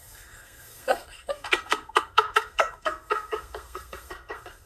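Giggling: a run of quick, short laughs, about five a second, starting about a second in and fading toward the end.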